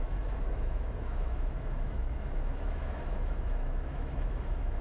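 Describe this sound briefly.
BMW 318's four-cylinder engine under hard throttle, heard from inside the cabin, its pitch shifting as the car is driven fast and held in drifts on ice.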